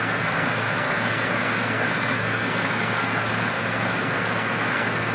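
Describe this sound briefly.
Fire truck's diesel engine running steadily, an even drone that does not change.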